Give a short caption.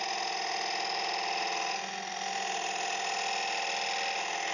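A parting tool cutting into a wooden bowl blank spinning on a wood lathe: a loud, steady scraping cut over the lathe's steady whine, shaping a wedge-shaped recess for the chuck jaws.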